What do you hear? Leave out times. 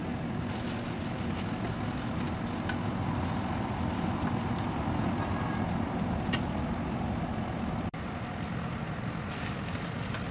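Chicken strips and diced onion and garlic sizzling in hot oil in a frying pan and a pot, a steady sizzle. Several sharp knocks of a wooden spatula against the pan break in.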